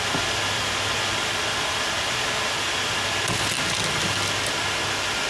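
Steady low hiss with one sharp knock about three and a half seconds in and a few lighter taps just after it, from painting materials being handled as the mat board is repositioned.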